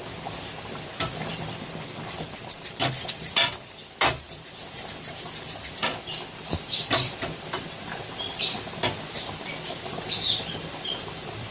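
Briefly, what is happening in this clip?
Hot mustard oil crackling and spitting as it is swirled around a hot frying pan over a high gas flame, with irregular sharp pops over a faint steady hiss.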